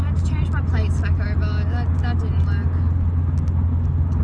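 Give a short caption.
Steady low rumble of a car being driven, heard from inside the cabin, with a person talking over it.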